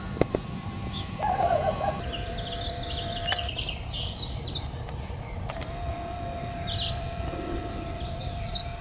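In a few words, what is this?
birds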